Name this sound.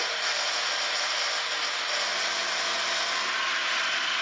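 coffee grinder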